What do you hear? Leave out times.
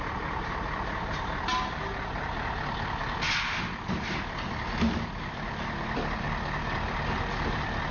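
Heavy diesel truck engine running at idle, with several short hisses of released compressed air from the truck's air brakes.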